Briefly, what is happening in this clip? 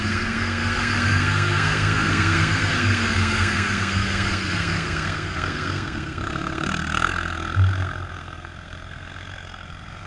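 ATV engine running under throttle, its pitch rising and falling.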